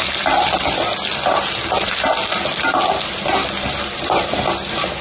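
Chana dal, urad dal and coriander seeds sizzling in hot oil in an aluminium kadai while a steel spatula stirs them, scraping and knocking against the pan about once a second. The loudest knock comes at the very end.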